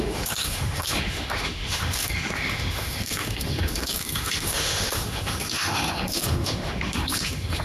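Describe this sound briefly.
Close-miked chewing of fried fish and rice eaten by hand: wet lip-smacking and mouth clicks at an irregular pace, with occasional soft crunches.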